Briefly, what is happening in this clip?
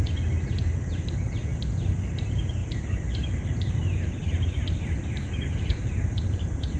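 Frogs calling from a pond.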